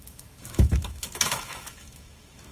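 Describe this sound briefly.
Someone moving about and handling things inside a flood-damaged RV: a few sharp knocks and clatters with brief rustling and clinking between them.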